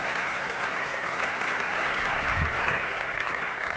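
Audience applauding: many hands clapping together in a dense, steady patter that starts to fade near the end.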